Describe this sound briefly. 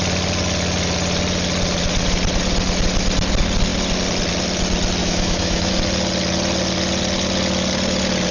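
A 1/3-scale model of the Kinner B5 five-cylinder radial aero engine running and turning its propeller, a steady unbroken engine note.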